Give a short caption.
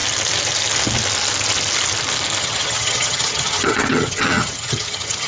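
Ground beef and shredded white cabbage sizzling steadily in a frying pan with a splash of water added, stirred with a wooden spoon.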